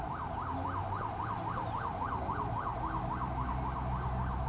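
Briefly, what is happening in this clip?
Ambulance siren in a fast, continuous yelp, wavering rapidly up and down, with traffic engines running underneath.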